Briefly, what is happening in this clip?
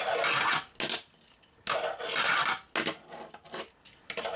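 Tech Deck fingerboard clattering and rolling on a hard tabletop.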